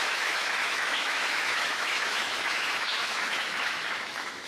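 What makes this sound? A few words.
applause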